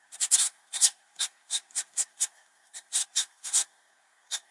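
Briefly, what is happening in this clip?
A Sharpie felt-tip marker writing on a sheet of paper in faint, short, irregular strokes.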